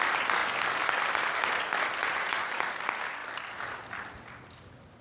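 Audience applauding, with one close pair of hands clapping steadily about three times a second above the crowd; the applause dies away about four seconds in.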